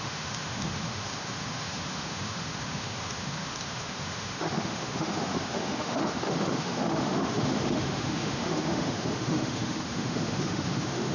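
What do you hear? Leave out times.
Thunderstorm: steady heavy rain, with rolling thunder rumbling low.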